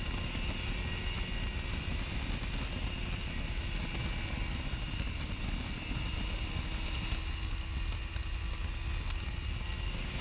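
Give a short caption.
Open-cockpit ultralight aircraft in cruise: the engine drones steadily, its pitch drifting slightly up and down, under heavy wind rush on the microphone.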